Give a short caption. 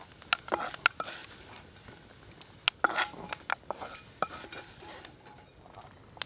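Ground Italian sausage frying in a hot, oiled cast-iron Dutch oven.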